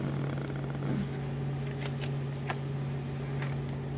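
Paper pages and flaps of a handmade envelope junk journal being handled and folded, with a few soft rustles and light ticks, over a steady low hum.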